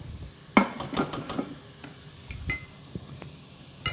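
Spoons and dishes clinking and knocking on a kitchen counter: a quick run of clatter, then two separate clinks that ring briefly.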